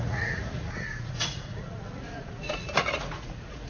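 A bird calls twice in the first second. Then come sharp clicks and taps from the cobbler's hand tools working a leather patch onto a motorcycle boot: one click about one and a half seconds in, and a short cluster near three seconds.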